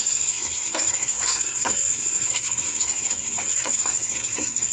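A metal-tipped wooden spatula scraping and knocking against a kadai as minced beef is stir-fried, with irregular sharp clicks about every half second over a low frying sizzle.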